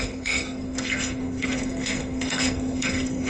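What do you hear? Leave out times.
A utensil knocking and scraping against a glass mixing bowl while crab meat, scallops and cream cheese are stirred together.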